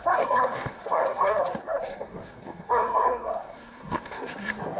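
Large dog making short vocal sounds while play-mouthing a person's hand and rolling over: three brief bursts in the first few seconds, with another beginning near the end.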